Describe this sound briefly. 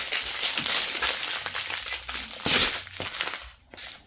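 Small plastic bags of diamond-painting drills crinkling and rustling as they are handled.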